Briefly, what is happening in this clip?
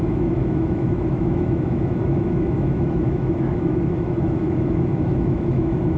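Steady cabin noise of a Boeing 737-800 in flight, heard inside the cabin: the even hum of its CFM56-7B turbofan engines mixed with rushing airflow, unchanging throughout.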